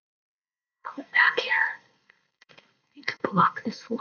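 A woman whispering softly under her breath in two short stretches, with a couple of faint clicks near the end.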